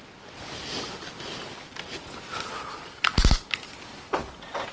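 Plastic toy vehicle being handled while a rubber band is worked off it: faint rustling and scraping, then a quick cluster of sharp clicks a little over three seconds in, followed by a few lighter clicks.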